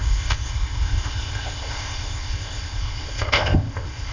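Chopped onion, garlic, celery and carrots sizzling steadily as they sauté in olive oil in a soup pot, with a few knocks of a wooden spoon against the pot about three and a half seconds in.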